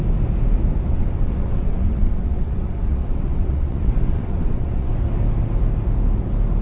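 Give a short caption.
Steady low rumble of a car's road and engine noise, heard from inside the cabin while cruising at about 50 mph.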